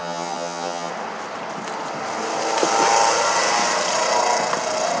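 Traffic going over the road bridge overhead: a vehicle's tyre and engine noise swells to a peak about three seconds in and then eases off, over the steady rush of a shallow stream.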